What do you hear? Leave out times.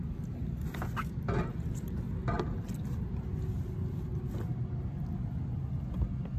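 A steady low rumble.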